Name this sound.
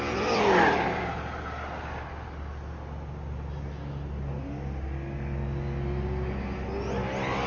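RC truck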